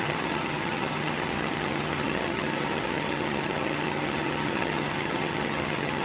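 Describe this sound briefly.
Film projector running: a steady mechanical whir and hum that does not change.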